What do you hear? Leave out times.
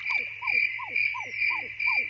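Night-time chorus of frogs and insects: a high chirp pulsing at a steady quick rate.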